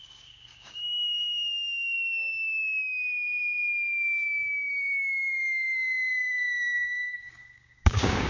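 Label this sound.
firework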